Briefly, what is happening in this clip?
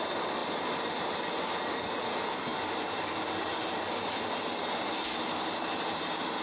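Cabin noise of a Roslagsbanan narrow-gauge electric commuter train running along the line, a steady rolling rumble and hiss.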